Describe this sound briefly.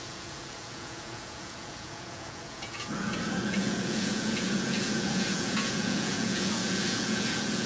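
Stir-frying in a wok over a high-power gas burner: the burner's roar with sizzling and a metal spatula stirring and scraping the wok.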